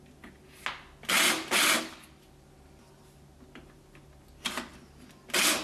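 Cordless drill spinning a barrel trimmer against the end of a walnut pencil blank in short bursts, two about a second in and two more near the end, each pair preceded by a sharp click. The cutter is squaring the blank's end and trimming the glued-in brass barrel flush with the wood.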